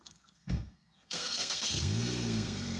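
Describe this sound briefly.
A thump.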